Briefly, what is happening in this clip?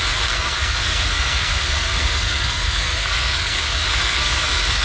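Steady sizzle of butter and food frying in a pan on a woodstove, over a steady low rumble.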